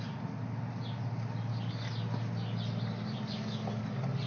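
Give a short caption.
Small birds chirping in quick, irregular short notes over a steady low hum.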